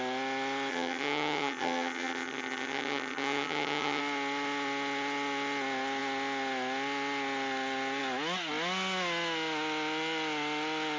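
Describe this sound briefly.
Husqvarna two-stroke gas chainsaw running at full throttle while cutting through a dense lodgepole pine log.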